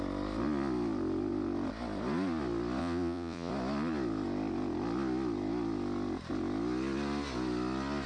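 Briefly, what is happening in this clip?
Dirt bike engine revving up and down as it is ridden, its pitch rising and falling quickly with the throttle.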